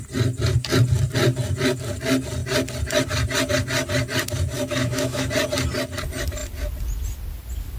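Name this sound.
scraping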